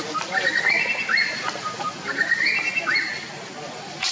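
Repeated high animal calls: short notes stepping upward to a held high note, the phrase repeating about once a second. A sharp click near the end.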